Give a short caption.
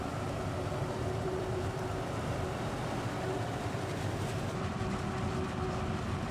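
Claas Jaguar 990 forage harvester running under load while chopping maize, a steady machine noise with a high whine running through it, and tractors alongside.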